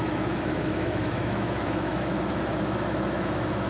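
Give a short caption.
Tractor engine running steadily while the tractor pulls a tillage implement through corn stubble, heard from on the tractor.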